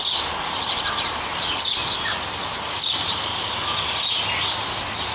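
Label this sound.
birds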